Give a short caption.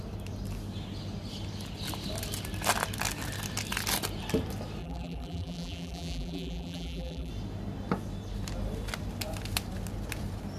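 Plastic candy-bar wrappers crinkling and tearing as they are handled and opened, in scattered bursts of crackle, over a steady low hum.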